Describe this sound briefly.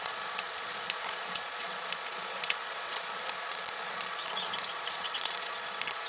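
Small hand screwdriver turning out the motherboard screws of a Lenovo ThinkPad T470.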